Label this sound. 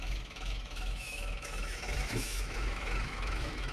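truck engine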